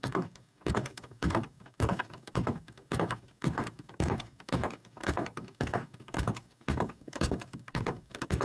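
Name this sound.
thuds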